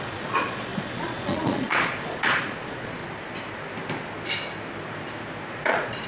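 Spoons and serving utensils clinking against plates and bowls as food is served: about seven sharp, scattered clinks with a short ringing tail.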